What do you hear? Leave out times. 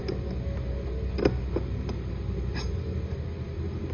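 Chrome scooter center rack clinking against the floorboard as it is set in place and its screws started.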